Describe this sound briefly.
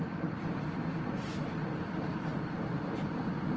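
Tugboat engine running with a steady drone.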